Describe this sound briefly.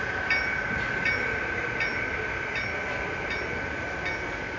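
Large-scale model Union Pacific diesel locomotive and its double-stack container cars running past on the track.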